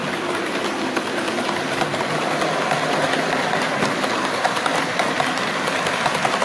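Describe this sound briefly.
OO gauge model train running on the layout: a Bachmann Class 37 locomotive's motor whirring, with its wheels clicking over the rail joints.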